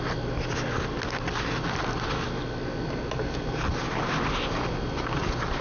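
Camera handling noise: rustling and scattered small clicks and knocks as the camera is picked up and moved.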